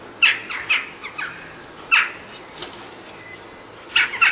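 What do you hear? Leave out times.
Jackdaws calling in a squabble at a chimney nest.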